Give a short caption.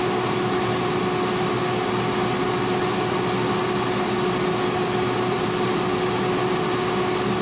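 T-fal electric air fryer running: a steady fan whir with a constant low hum note.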